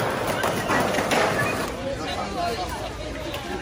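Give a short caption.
Background voices of people outdoors.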